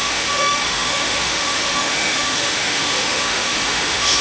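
Hair dryer running steadily: a constant rush of blown air with a faint steady motor whine.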